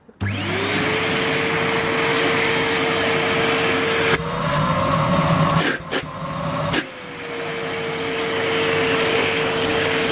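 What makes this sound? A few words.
vacuum cleaner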